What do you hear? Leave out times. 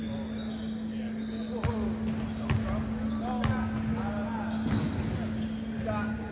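A basketball bouncing on a hardwood gym floor, with short high sneaker squeaks and players' and spectators' voices echoing around the hall over a steady low hum.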